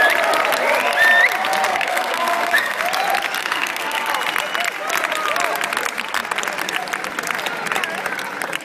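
Large audience applauding and cheering, with dense clapping and scattered whoops and shouts. The applause dies down near the end.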